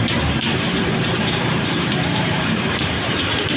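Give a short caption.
Cats crunching dry kibble from a foil tray.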